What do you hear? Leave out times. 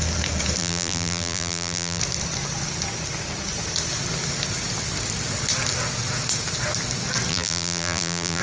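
Leftover suman, Filipino sticky rice rolls, frying in oil in a pan: a steady sizzle with scattered sharp pops and crackles.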